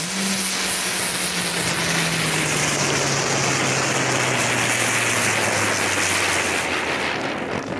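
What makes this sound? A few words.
firecracker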